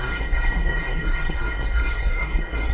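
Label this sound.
crossing bell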